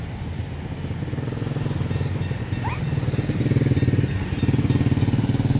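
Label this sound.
train horn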